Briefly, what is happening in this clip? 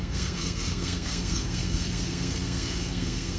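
Handling noise from a handheld smartphone: fingers rubbing and shifting against the phone near its microphone, over a steady low rumble.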